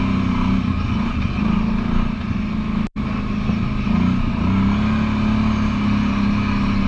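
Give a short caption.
ATV V-twin engine running hard, rising and falling in revs.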